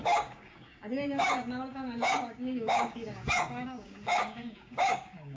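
A dog barking repeatedly, about seven sharp barks at roughly one a second, over a woman talking.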